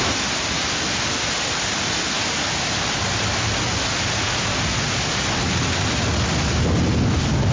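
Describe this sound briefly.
Steady rushing of water driving a 19th-century water-powered slipway winch, heard close to its intake and machine room.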